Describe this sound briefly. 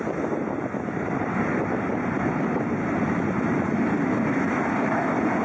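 Jet engines of a Boeing 777-300 during its landing rollout: a steady rushing rumble that grows steadily louder.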